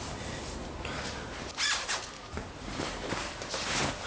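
Clothing rustling as a hoodie is pulled off and other clothes are handled, with one brief louder swish of fabric about two seconds in.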